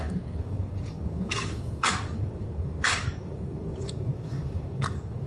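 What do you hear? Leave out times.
A series of sharp clacks at irregular intervals, six loud ones and fainter ticks between them, each short with a brief ring after it.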